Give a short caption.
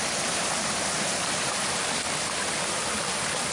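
Mountain stream rushing and splashing over rocks in a small cascade.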